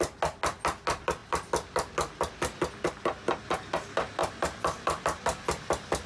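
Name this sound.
knife chopping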